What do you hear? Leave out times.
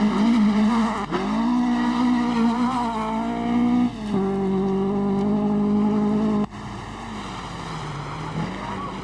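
Rally car engines revving hard under load, their note climbing and falling through the gears.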